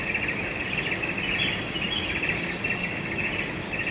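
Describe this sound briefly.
Steady shrill chorus of insects buzzing in quick, uneven pulses.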